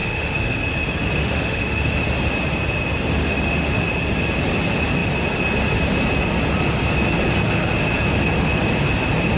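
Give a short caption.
A train rumbling through a station.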